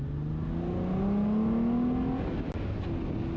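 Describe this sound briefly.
Wind on the microphone over a 2006 Ford Mustang's 4.0 L V6, breathing through headers and a Magnaflow exhaust.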